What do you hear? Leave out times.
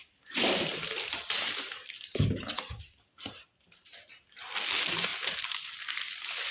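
Plastic wrapping and packaging crinkling as a wrapped gift is handled and unpacked, in several stretches with short pauses between them.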